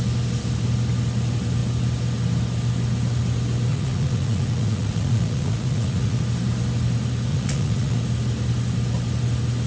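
Steady low hum of room tone, with one faint click about seven and a half seconds in.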